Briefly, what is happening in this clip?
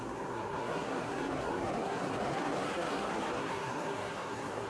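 Ocean surf washing on a beach.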